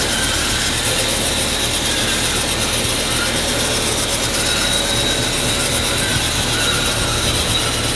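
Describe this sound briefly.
Radio-controlled hydraulic bulldozer crawling on its tracks while dragging its rear ripper through soil: a steady whine from its motors and hydraulic pump, wavering in pitch, over a continuous rattle from the tracks.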